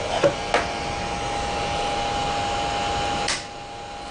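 Small 3D printer's cooling fan running with a steady hum, with a few light clicks as the finished print is handled. A sharp click comes about three and a half seconds in, and after it the hum is quieter.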